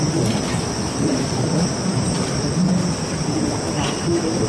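Steady, high-pitched drone of a chorus of insects.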